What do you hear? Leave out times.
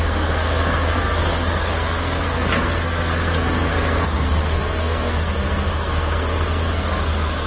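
Diesel engine of heavy earthmoving machinery running.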